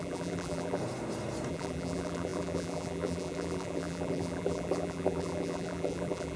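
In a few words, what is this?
marker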